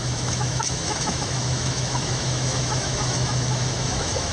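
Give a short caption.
Hens clucking softly and sporadically, over a steady low hum.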